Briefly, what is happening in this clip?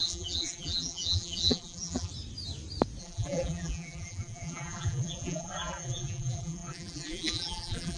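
Birds chirping.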